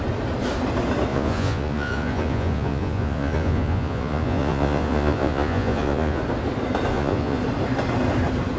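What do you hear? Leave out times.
Double-stack intermodal container train rolling past: a steady rumble of steel wheels on the rails, with repeated clicks as the wheels cross rail joints.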